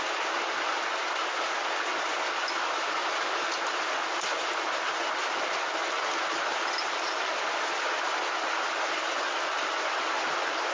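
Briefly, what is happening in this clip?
Steady rain falling, an even hiss that runs without letting up, with a couple of faint knocks in it.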